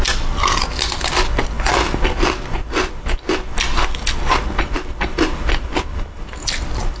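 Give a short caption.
Crisp caramelised biscuits being bitten and chewed: a close, dense run of sharp crunches, easing briefly now and then.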